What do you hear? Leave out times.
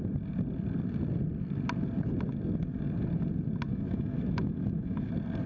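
Steady low rumble of wind buffeting the microphone and tyre noise from a folding bike rolling along a paved road, with scattered light clicks.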